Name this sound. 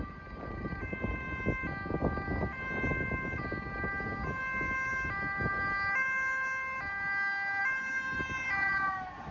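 ambulance siren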